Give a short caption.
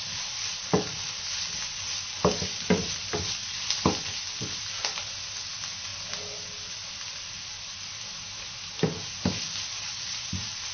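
Diced beetroot sizzling steadily in a frying pan.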